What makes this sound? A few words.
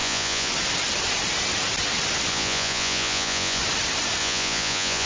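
TV static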